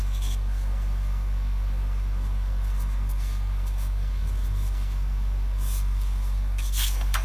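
Felt-tip marker writing on paper, with a few short scratchy strokes in the second half, over a steady low electrical hum.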